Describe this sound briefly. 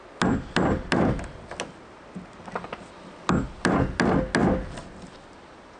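A few scattered knocks of wood on wood.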